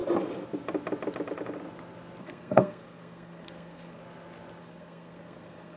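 Handling noise from a stripboard circuit board being picked up and turned over: crackly rustling and small clicks for about two seconds, a single sharp knock about two and a half seconds in, and a few faint ticks near the end.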